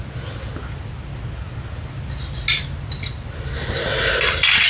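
Handling noise of small toy-kit parts: a few short scrapes, then a longer rustle about four seconds in.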